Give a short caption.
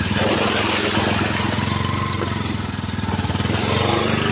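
Motorcycle engine running steadily at low speed on a rough gravel track, heard from the rider's seat.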